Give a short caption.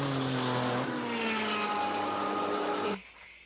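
Engine of a Volkswagen T1 bus driving at speed: a steady engine note that dips in pitch.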